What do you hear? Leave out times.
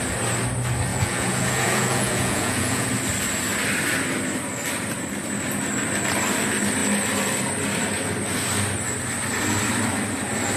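Model trains running along the layout's track: a steady rolling noise with a thin, steady high whine over it.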